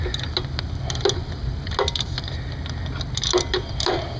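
Scattered light metallic clicks and knocks as a spark plug socket is handled and set down onto a spark plug in its well, about six in all, three of them close together near the end, over a low steady hum.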